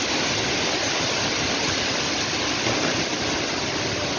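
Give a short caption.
Strong dust-storm wind blowing steadily through trees and buffeting the microphone.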